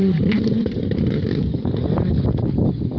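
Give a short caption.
Skoda R5 rally car's turbocharged four-cylinder engine revving hard, its pitch stepping up and down through gear changes, with repeated sharp cracks.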